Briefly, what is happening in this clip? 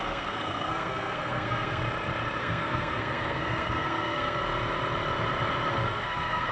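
Sodi kart's 390cc four-stroke engine heard from onboard while racing.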